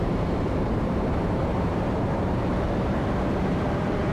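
Sport motorcycle cruising at speed: loud, steady wind rush over the rider's microphone, with an even engine note underneath and no revving.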